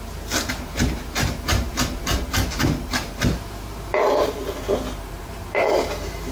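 Chef's knife chopping basil on a bamboo cutting board: a quick run of about a dozen light chops, roughly four a second. Then three longer scrapes, the loudest sounds here, as the blade pushes the chopped leaves across the wood.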